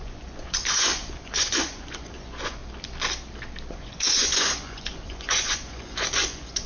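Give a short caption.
Close-up mouth sounds of a person eating instant ramen noodles: irregular wet chewing and smacking.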